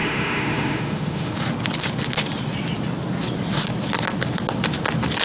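Patterdale terrier puppy digging in sandy soil with its front paws: scratchy scraping and scuffing of sand, with a quick flurry of sharper scrapes in the second half.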